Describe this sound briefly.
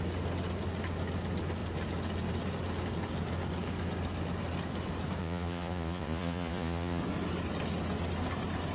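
Kubota combine harvester's diesel engine running steadily.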